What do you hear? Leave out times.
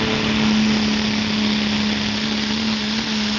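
Pro stock diesel pulling truck, a Dodge Ram, under full throttle pulling the sled.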